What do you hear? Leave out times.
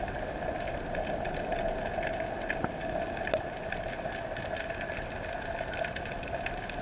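Heard underwater.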